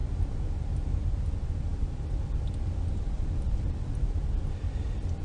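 Steady low rumble of a car driving slowly, its engine and tyres on the road heard from inside the cabin.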